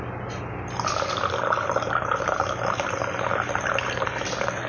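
Coffee poured from a thermos flask into a ceramic mug, a steady stream of liquid that starts about a second in, topping up the mug.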